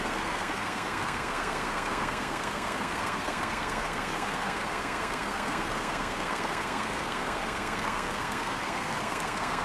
Soundscapes > Indoors
Empty swimming pool. Ambient. Water
pool, swimming, Water, Ambient